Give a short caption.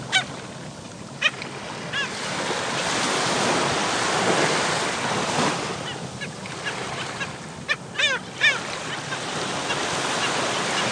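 Small waves breaking and washing up a sandy beach.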